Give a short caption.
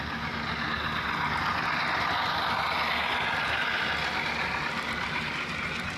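HO scale model container and trailer-on-flatcar train running past, led by two diesel locomotives.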